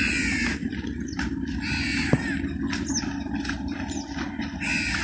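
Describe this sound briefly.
A crow cawing repeatedly.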